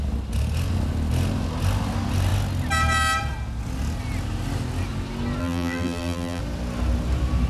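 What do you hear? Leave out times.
Small classic Fiat 500 cars driving past in a slow procession, their engines giving a steady low rumble, with car horns tooting.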